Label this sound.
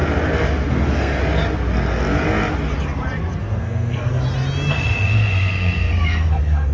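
car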